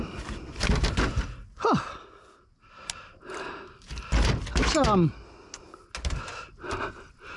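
Repeated thuds and knocks against a small boat's hull and deck while a big blue salmon is landed. They come in clusters near the start, about halfway through and again a second later. Short grunts break in between.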